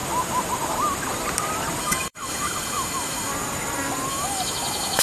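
A single sharp shot from a hunting air rifle, about five seconds in, against faint bird chirps.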